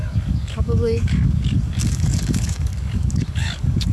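Wind buffeting the camera's microphone: an uneven low rumble.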